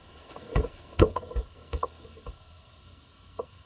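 A handful of short, sharp metal knocks and clicks as the rebuilt crankshaft is worked down into the aluminium crankcase half of a Polaris 700 two-stroke engine, seating its crank seals in their grooves.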